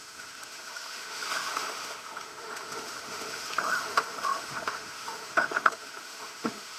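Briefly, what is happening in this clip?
Water rushing and splashing along the hull of a Pacer sailing dinghy under way through choppy water.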